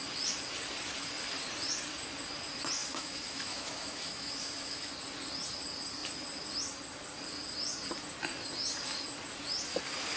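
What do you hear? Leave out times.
Insects trilling steadily at a high pitch.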